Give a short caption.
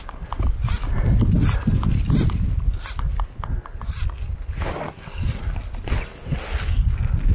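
Wind rumbling unevenly on the microphone, with light clicks and a few brief swishes from fly line being handled and cast.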